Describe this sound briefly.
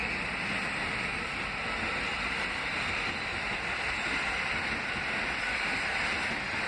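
Kawasaki R68A subway train pulling out of the station.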